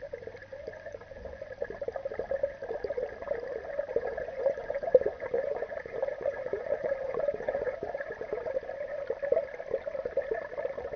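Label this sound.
water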